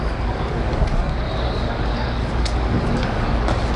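Steady low rumble of outdoor city background noise, with faint distant voices and a few light knocks.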